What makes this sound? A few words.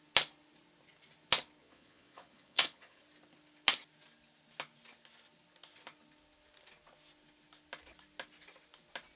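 nail gun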